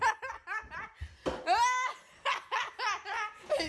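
A boy laughing hard in quick bursts, with one longer drawn-out cry about one and a half seconds in.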